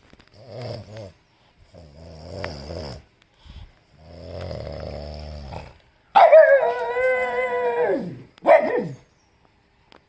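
Fawn pug making three low, rumbling grumbles, then a loud drawn-out howl about six and a half seconds in that holds for about two seconds and drops in pitch at its end, followed by a short second howl.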